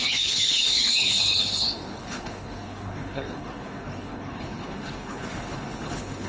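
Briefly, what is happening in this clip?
Vy Stadler FLIRT electric train's brakes squealing in several high tones as it comes to a stop at the platform.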